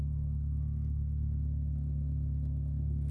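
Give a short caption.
Supercharged Mazda Miata's 1.8-litre four-cylinder engine running, revved up and back down several times between steady stretches of idle.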